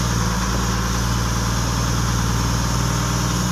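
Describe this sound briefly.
A vehicle's engine runs steadily as it drives slowly over rough ground, heard from inside the cab.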